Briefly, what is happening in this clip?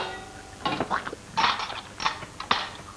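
Glass champagne flutes clinking together as they are gathered onto a silver tray, in scattered bright clicks.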